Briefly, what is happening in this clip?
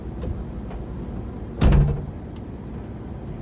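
Minivan rear liftgate pulled down and slammed shut.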